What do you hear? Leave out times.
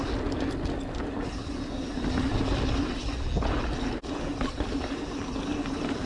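Mountain bike riding fast down a dirt trail: tyres rolling over dirt and leaves, with the frame and chain rattling and knocking over bumps, over a steady hum.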